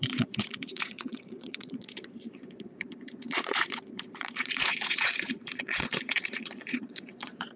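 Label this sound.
foil wrapper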